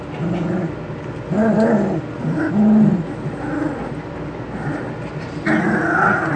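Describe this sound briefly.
Several Saint Bernard puppies, nearly three weeks old, growling and grumbling as they play-fight: a string of short, low little growls.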